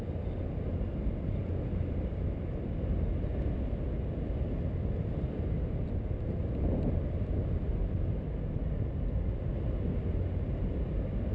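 Steady wind rushing over the camera's microphone as a paraglider pilot climbs on a tow line, a low, even rumble with no breaks.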